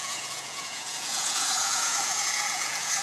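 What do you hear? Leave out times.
Electric motors and gearboxes of small RC crawler trucks whining as they drive over a dirt track, with tyres crunching on soil.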